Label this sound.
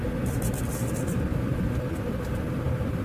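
background rumble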